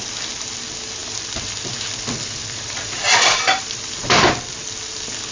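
Beef bolognese sauce sizzling softly in a square nonstick skillet while metal tongs stir through it, with two louder scrapes of the tongs against the pan in the second half.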